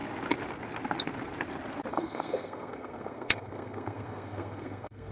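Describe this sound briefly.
A few handling clicks.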